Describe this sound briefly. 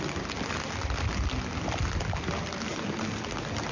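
Rain pattering on wet paving: an even hiss with many small drop ticks, over a low rumble.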